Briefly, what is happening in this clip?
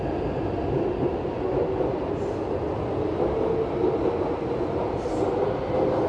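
Taipei Metro C381 electric train pulling out along the platform and picking up speed. A steady rumble of steel wheels on rail grows louder.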